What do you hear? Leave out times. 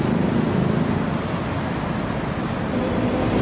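Steady outdoor traffic noise, a continuous low rumble.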